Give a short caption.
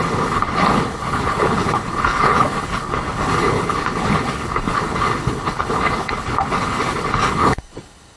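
Paddle strokes splashing in the water beside an inflatable kayak, with a few sharp knocks, over a steady faint high hum.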